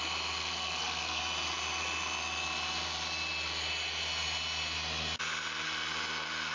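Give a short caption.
Electric car polisher running steadily with a foam pad pressed on the paint, a constant motor whine as it buffs oxidized single-stage paint with compound.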